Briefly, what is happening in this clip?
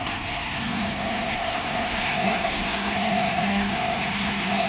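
Single-disc rotary floor scrubbing machine running on wet marble: a steady motor hum with a held whine, over an even hiss from the scrubbing pad.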